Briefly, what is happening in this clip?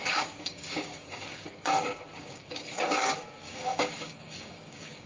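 A metal spatula scrapes and clatters against a metal kadai as grated mango and carrot are stirred and sautéed in oil. It goes in irregular strokes.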